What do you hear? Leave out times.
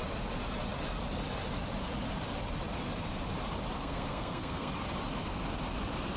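Dhuandhar waterfall on the Narmada River: a steady rush of white water pouring over rocks and churning below.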